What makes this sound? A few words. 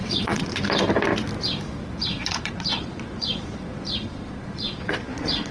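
plastic wrapping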